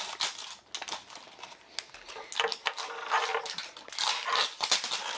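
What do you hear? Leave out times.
Plastic toy packaging crinkling and rustling as it is handled, in irregular crackles.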